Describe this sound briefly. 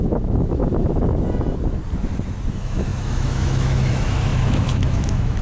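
Road traffic and the tour bus's own engine heard from its open top deck, a steady low rumble.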